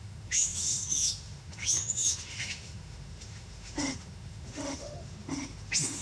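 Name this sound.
monkey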